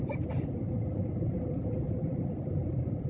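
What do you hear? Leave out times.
Jet airliner cabin noise on final approach: a steady low rumble with a constant hum from the engines, heard from inside the cabin.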